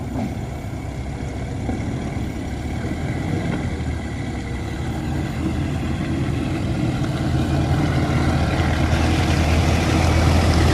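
Engine of a small four-wheel-drive pickup driving slowly through deep mud, growing steadily louder as it approaches.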